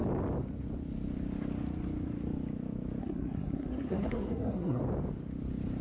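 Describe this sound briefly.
A motor vehicle engine running steadily.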